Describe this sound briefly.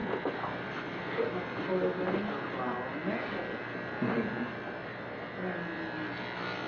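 Electric hair clippers with an adjustable lever and a number two guard running with a steady buzz as they cut and blend short hair, working out a line of demarcation.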